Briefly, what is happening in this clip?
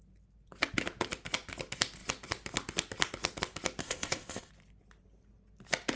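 Tarot deck being shuffled by hand.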